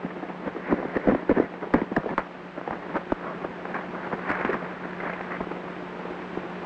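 Horses' hooves galloping on a dirt trail: irregular clopping knocks, thickest in the first few seconds, over the crackle, hiss and steady low hum of an old 1930s film soundtrack.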